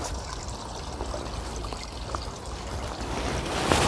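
Pond water trickling and splashing around a landing net held in the water while a large hooked crucian carp is played, growing louder near the end.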